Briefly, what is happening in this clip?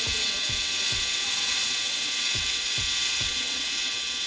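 Square-wave AC TIG welding arc from a TIG-200ADP inverter welder in 2T mode without pulse.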